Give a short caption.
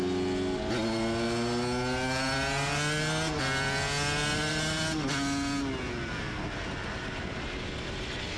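Aprilia MX125 supermoto's 125 cc two-stroke single-cylinder engine under hard acceleration, its note climbing through the revs and dropping back sharply at each upshift, several times over.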